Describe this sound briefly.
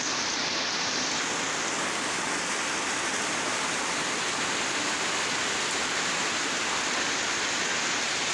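Heavy rain falling on corrugated metal roofing and a wet street, a steady dense hiss.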